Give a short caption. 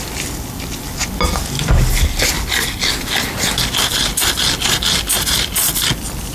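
Gloved hands scooping and squeezing soft mashed-potato dough in a glass bowl: squishing of the dough and crinkly rubbing of disposable gloves, coming in several spells.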